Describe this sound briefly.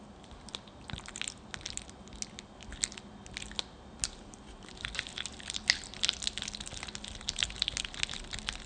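A whisk beats softened cream cheese in a glass bowl, with wet squishing and the wires clicking against the glass.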